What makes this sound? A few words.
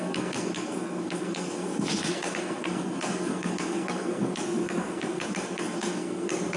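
chalk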